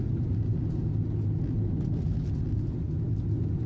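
Van engine and tyre noise heard from inside the cab while driving at a steady speed: an even low rumble.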